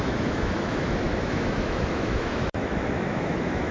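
Ocean surf breaking and washing up the beach, with wind on the microphone; the sound drops out for an instant about two and a half seconds in.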